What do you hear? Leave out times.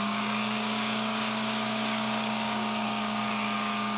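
O.S. FR7-420 seven-cylinder four-stroke radial model aircraft engine running just after starting.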